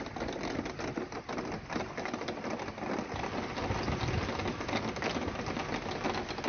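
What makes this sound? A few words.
rain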